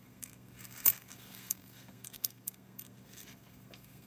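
Nickels clicking against one another as a row of coins from a roll is pushed apart with a finger and one coin is picked out. There is one sharper click about a second in, then a few lighter clicks.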